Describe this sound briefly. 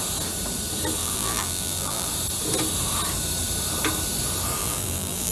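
Scattered light metallic clicks and ticks as a wrench turns the threaded tie rod adjusting sleeve to set the toe.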